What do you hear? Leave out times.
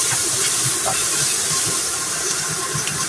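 Sliced onions sizzling in hot oil in a non-stick frying pan, a steady hiss, with faint scrapes and taps of the spatula as they are stirred.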